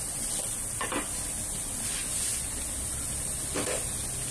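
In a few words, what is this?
wok stirring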